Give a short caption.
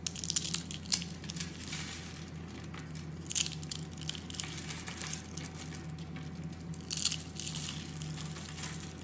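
Utility-knife blade cutting through a bar of dry, grid-scored soap, with crisp crackling and clicking as tiny soap cubes break off and patter onto a pile, in irregular spurts of sharp crackles.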